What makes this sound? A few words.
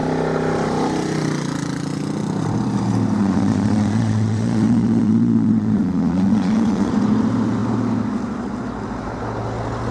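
road traffic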